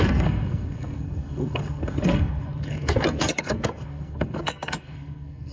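Footsteps on a box truck's steel lift gate: a heavy thump at the start, a knock a couple of seconds later, then a quick run of sharp metallic clicks and clanks about two and a half seconds in, over a steady low hum.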